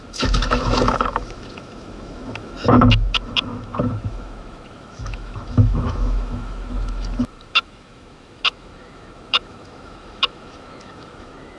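Splashing and water handling noises around a kayak as a small cabrilla is let go over the side, the loudest splash a little under three seconds in. This is followed by four sharp ticks about a second apart.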